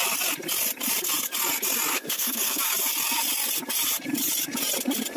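Cordless drill driving a fitting into the end of a plywood table saw fence, heard only faintly.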